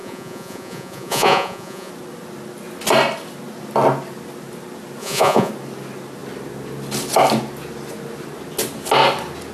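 Chef's knife chopping onion on a plastic cutting board: about six separate strokes, one every second or two.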